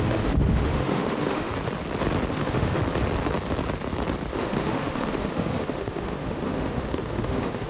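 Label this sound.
rain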